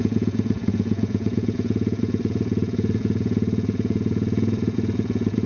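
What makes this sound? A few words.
motorcycle engine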